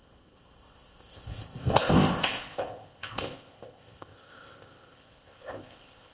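A golf swing with a Cobra DarkSpeed driver: a rising whoosh on the downswing, then the sharp crack of the clubhead striking the ball about two seconds in. A second smack follows half a second later as the ball hits the simulator screen, then a few lighter knocks.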